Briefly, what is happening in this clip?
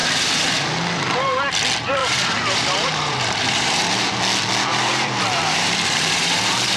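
Several demolition derby cars' engines revving up and down together through open exhaust stacks, their pitch rising and falling over a steady din as the cars ram one another.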